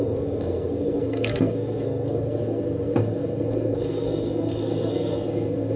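A steady electrical hum, with two light metallic clinks from an aluminium pressure cooker, one about one and a half seconds in and one about three seconds in.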